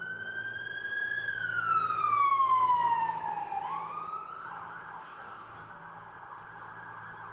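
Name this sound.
siren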